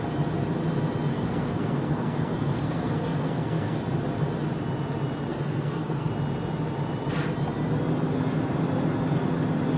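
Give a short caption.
Heavy truck's engine running steadily, heard from inside the cab as it drives over rough, muddy ground.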